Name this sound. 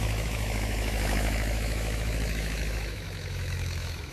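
tractor engine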